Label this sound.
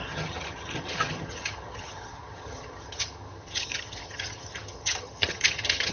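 clicks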